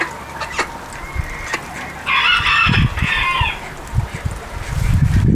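Backyard chickens clucking while feeding, with a short rising call at the start and a rooster crowing for about a second around two seconds in. A few low thumps come near the end.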